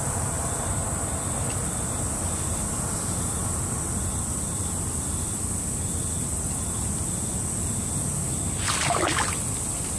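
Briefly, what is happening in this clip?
Insects chirring steadily in the waterside vegetation, a constant high-pitched hum with faint pulsing.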